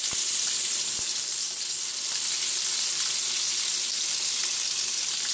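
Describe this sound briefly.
Sous-vide ribeye steak frying in butter in a skillet.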